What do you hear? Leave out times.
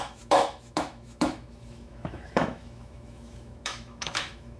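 Metal hand tools clinking and tapping against a Subaru EA82 engine block as a piston is fitted. Scattered clinks come first.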